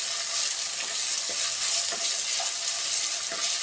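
Chopped onions and ginger-garlic paste sizzling in hot oil in a non-stick kadhai, stirred with a wooden spatula that gives a few soft scrapes against the pan.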